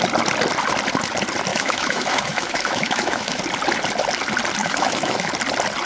La Calera, Cundinamarca, Colombia - Colibries y varios pàjaros cantando.
En una Ericacea se reunen carias aves en sus perchas.